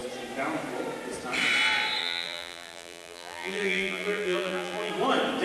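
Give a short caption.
Voices in the gym chanting in long held notes that step between pitches, in two stretches.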